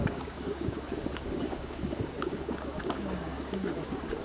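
Geothermal mud pool bubbling: thick boiling mud popping and plopping in quick, irregular low blips.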